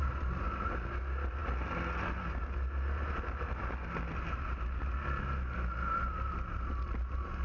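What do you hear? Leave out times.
Off-road vehicle driving along a dirt track: its engine and running gear make a steady high whine that wavers slightly in pitch over heavy low rumble from wind and vibration on the vehicle-mounted camera.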